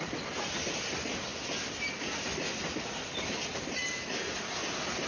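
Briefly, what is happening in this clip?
Loaded coal hopper wagons rolling past, their steel wheels clicking and knocking over the rail joints in a steady clatter.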